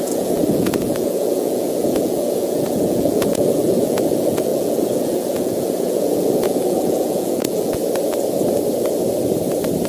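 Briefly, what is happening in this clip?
Steady static-like hiss from an outdoor eagle-cam microphone, mostly low-to-middle in pitch and even in level, with no calls heard.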